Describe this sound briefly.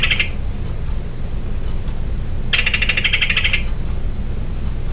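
National Audubon Society quartz singing bird clock's speaker playing its recorded belted kingfisher call, in this clock's lower-pitched version.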